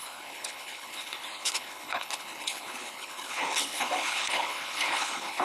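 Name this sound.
frying food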